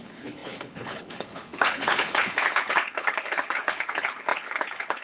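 Small audience applauding: the clapping breaks out about two seconds in, is loudest at first, then thins to scattered single claps near the end.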